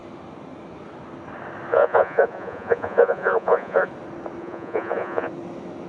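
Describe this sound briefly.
Boeing 787 Dreamliner's GEnx turbofan engines idling as the airliner taxis slowly, a steady jet hum with a faint whine.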